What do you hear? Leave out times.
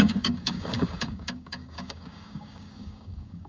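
Handling clatter aboard a fishing boat.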